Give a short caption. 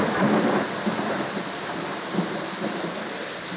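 Heavy rain pouring down while thunder from a close lightning strike starts suddenly and loud.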